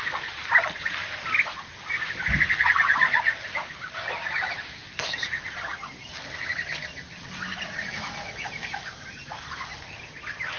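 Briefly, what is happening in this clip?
A flock of Muscovy ducks calling: many overlapping rapid, pulsing calls.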